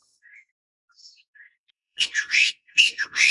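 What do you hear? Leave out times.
Taiwan bamboo partridge calling.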